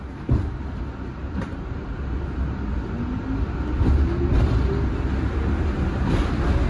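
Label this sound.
subway train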